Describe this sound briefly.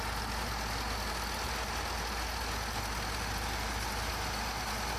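Diesel engine of a sand-pumping barge running steadily, with the rushing hiss of water jetting from a hose.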